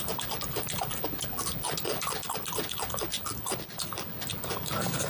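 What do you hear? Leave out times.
Close-miked chewing of raw salad vegetables: wet crunching and mouth smacking in quick, irregular clicks.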